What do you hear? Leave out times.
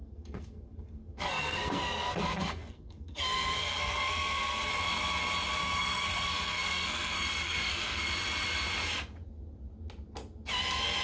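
A BLACK+DECKER 4V MAX cordless screwdriver drives screws into a door frame in five separate runs.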